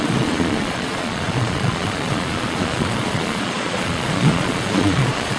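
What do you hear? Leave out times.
Personal watercraft (jet ski) engine droning steadily at a distance under heavy wind noise on the microphone.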